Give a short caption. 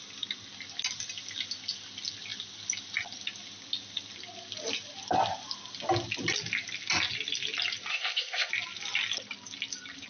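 Beef burger patties frying in shallow oil in a pan, with a steady sizzle.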